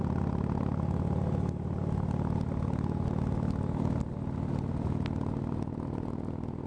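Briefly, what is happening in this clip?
Harley-Davidson V-twin motorcycle engine running steadily at highway cruising speed.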